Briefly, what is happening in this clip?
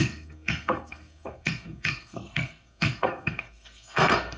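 Wooden handled rolling pin clacking against a granite countertop as it rolls dough back and forth.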